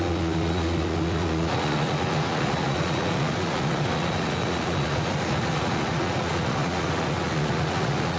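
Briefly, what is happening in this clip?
Cessna 172's piston engine and propeller running steadily in cruise, heard from inside the cabin as a loud, even drone.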